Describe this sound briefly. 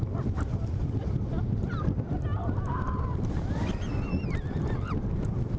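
The Big One's coaster train running at speed over its steel track, with a steady, loud rumble of the wheels and wind buffeting the microphone.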